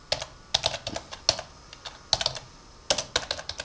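Computer keyboard typing: a dozen or so keystrokes in short, uneven runs.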